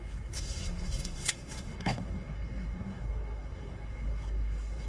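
Plant stems being cut, with about five crisp snips in the first two seconds over a steady low rumble.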